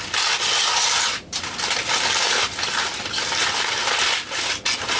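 Aluminium-foil cooking pouch crinkling and crackling as it is torn and folded open by hand.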